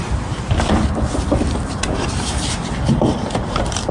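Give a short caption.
Irregular knocks, clicks and rubbing of a brake booster and nearby hoses being handled and worked into place.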